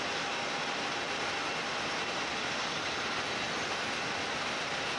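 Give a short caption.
Airbus A320-216's CFM56 jet engines during landing: a loud, steady jet noise with a thin whine through the flare, touchdown and rollout.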